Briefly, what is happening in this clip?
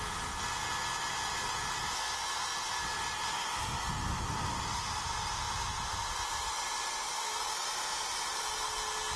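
Bosch corded drill running steadily with a buffing wheel in its chuck, polishing the steel axe head. It gives a steady motor whine.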